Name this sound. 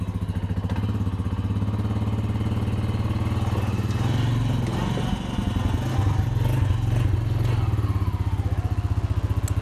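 ATV engine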